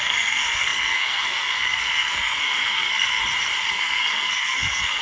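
Steady night chorus of frogs and insects in monsoon forest, with continuous trilling and small repeated chirps high above it.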